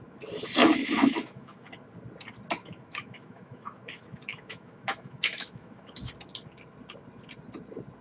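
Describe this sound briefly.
A person chewing mouthfuls of macaroni and cheese close to the microphone, with many small sharp clicks of mouth and fork, and the fork scooping against the foil tray.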